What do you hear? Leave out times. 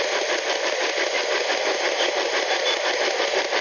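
P-SB11 dual-channel spirit box sweeping through AM and FM radio stations every 150 milliseconds, one band in reverse and one forward.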